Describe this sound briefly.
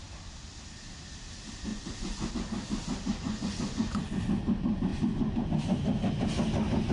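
Steam train drawing in along the platform.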